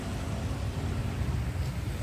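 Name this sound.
road traffic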